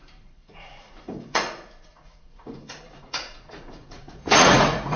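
Manual rail tile cutter (Walmer MGZ 800) working a narrow tile strip: a few light clicks and knocks from the handle and carriage, then one loud sharp crack near the end as the breaker snaps the strip off.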